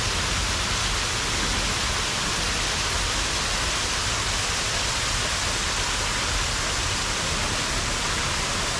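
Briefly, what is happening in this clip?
Steady rushing of a waterfall, with a low rumble that swells now and then.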